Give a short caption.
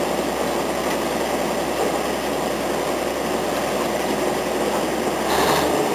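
Engine of a lattice-boom crawler crane running steadily while it holds a narrowboat in its lifting straps.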